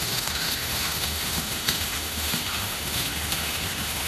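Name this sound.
sizzling food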